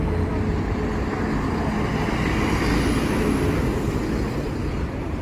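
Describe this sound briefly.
City bus driving past over steady street-traffic noise.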